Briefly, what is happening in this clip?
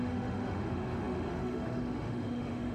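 ChME3 diesel shunting locomotive hauling a freight train, its six-cylinder diesel engine giving a loud, steady, throbbing low rumble as it approaches.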